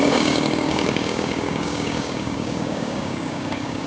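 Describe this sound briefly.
Edge 540 radio-controlled aerobatic model airplane in flight.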